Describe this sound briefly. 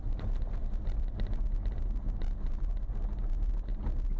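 Vehicle driving on a gravel road, heard from inside the cab: a loud, steady low rumble of engine and tyres with a constant crackle of gravel under the wheels.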